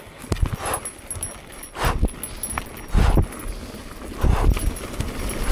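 Mountain bike rattling and clattering over a rough dirt and rock trail, with irregular heavy knocks and thumps about once a second as the bike hits bumps.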